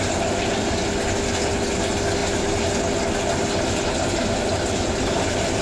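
Fish deep-frying in a pot of hot oil: a steady sizzle with a steady hum underneath.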